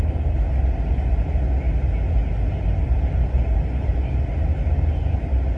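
Steady low rumble inside a car's cabin, from the car idling, with no sharp sounds.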